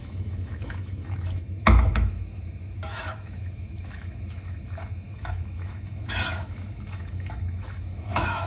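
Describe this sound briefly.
Cooked penne tipped into a stone-coated frying pan of thick tomato sauce and stirred with a metal spoon: irregular scrapes and clinks of the spoon against the pan.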